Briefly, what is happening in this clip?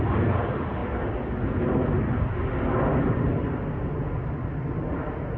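Airbus A321-211 airliner on approach passing overhead, the steady rumble of its CFM56 turbofan engines.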